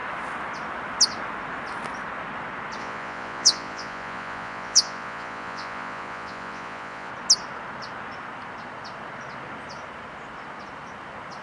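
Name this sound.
hummingbird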